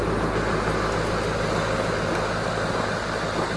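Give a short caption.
Engine running steadily with a low drone, slowly getting quieter.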